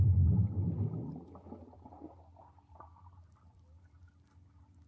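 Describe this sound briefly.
Water heard underwater.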